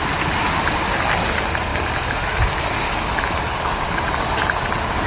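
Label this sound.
cooking pot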